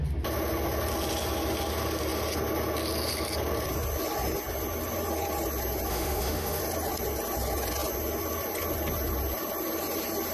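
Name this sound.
nut on thread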